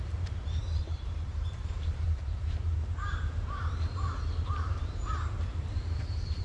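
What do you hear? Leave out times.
Crows cawing in three bouts of three or four caws.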